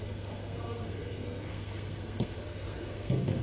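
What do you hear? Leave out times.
Three sharp knocks on an empty stainless steel bowl, each ringing briefly, as slices of fish tofu are cut off with a knife and dropped into it.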